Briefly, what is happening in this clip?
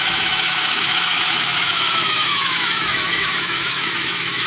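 Black & Decker AS600 AA-powered electric screwdriver whining as it drives a wood screw into a wooden block.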